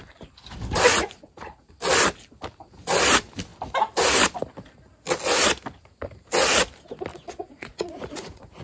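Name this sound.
scraping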